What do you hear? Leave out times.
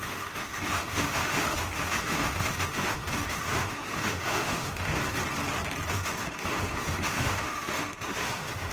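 Hand-cranked drum carder turning steadily, its toothed drums drawing wool through as it is carded. The result is a continuous, even mechanical noise with fine ticking.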